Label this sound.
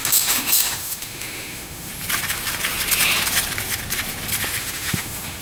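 tools and metal parts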